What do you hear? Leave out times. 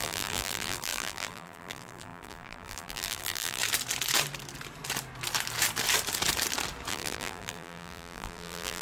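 Plastic wrappers of basketball trading card rack packs being torn open and crumpled by hand.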